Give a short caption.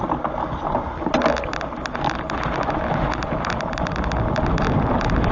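Bicycle riding: steady rumble of wind and tyre noise.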